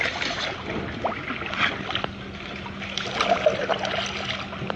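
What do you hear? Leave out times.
Kayak paddle dipping and splashing in calm water in uneven strokes.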